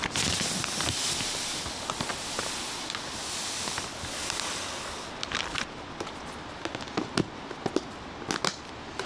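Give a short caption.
Plastic sugar bags crinkling and crackling as they are handled.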